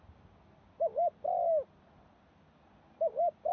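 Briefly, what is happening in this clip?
Spotted dove cooing.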